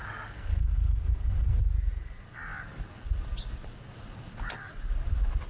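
A bird calling four times, short calls a second or two apart, over low wind rumble on the microphone.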